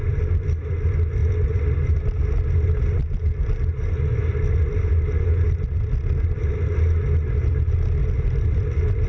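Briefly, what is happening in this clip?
Steady rumble of wind buffeting and road vibration, picked up by a camera mounted on a road bike's handlebars while riding along an asphalt path.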